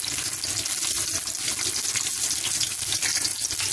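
Sliced onions frying in hot oil in a karahi: a steady sizzling hiss with fine crackle.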